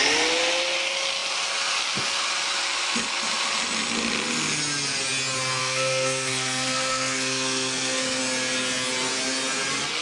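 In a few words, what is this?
power saw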